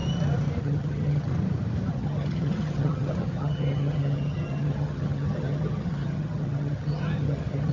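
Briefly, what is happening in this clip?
Steady low rumble of street traffic with indistinct voices in the background.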